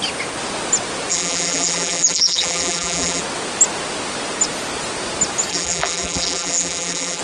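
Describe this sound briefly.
Black-capped chickadees giving short, high, thin call notes scattered throughout.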